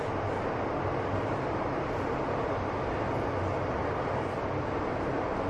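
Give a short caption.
MTR M-train electric multiple unit running through the underground tunnel, heard from inside the car with the doors closed: a steady rumble of wheels and running gear with a low hum underneath.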